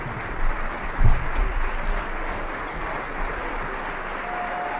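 Audience applauding steadily, with a couple of dull thumps about a second in and a whistle-like tone coming in near the end.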